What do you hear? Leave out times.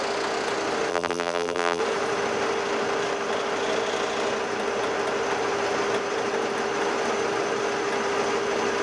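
A metal lathe starts up and runs steadily through a light finishing skim cut on a steel bar held between the chuck and the tailstock center.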